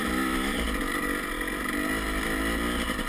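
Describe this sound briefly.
Dirt bike engine running hard while being ridden, its revs rising and falling again and again with the throttle.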